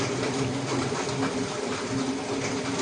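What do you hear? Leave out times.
Water boiling in a steel saucepan on a gas stove: a steady bubbling hiss with scattered small pops, over a steady low hum.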